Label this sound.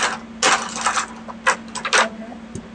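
pencil on paper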